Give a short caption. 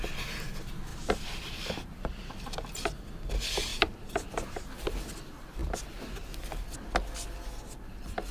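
Long thin wooden rolling pin rolling out a sheet of dough on a wooden board: soft rubbing strokes with scattered light knocks of the pin against the board.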